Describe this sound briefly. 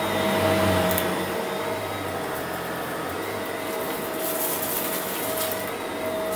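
Shark upright vacuum running steadily, its motor humming as the brushroll head is pushed over a rug.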